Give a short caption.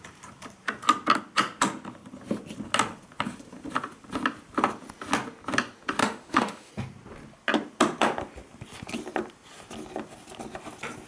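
Flat-blade screwdriver prying apart an LCD TV's plastic casing along its seam: many irregular clicks, snaps and scrapes of plastic on plastic and metal.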